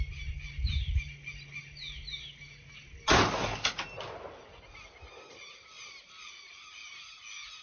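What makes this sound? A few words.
pistol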